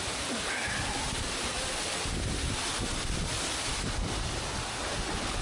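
Waterfall pouring into a pool: a steady, full rush of falling water, with a heavier low rumble from about two seconds in.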